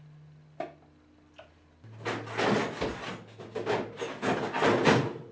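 A couple of faint clicks, then from about two seconds in a dense run of knocks, rubbing and rattling of things being moved about as a plastic ice cream container of mashed potato is put away into the freezer.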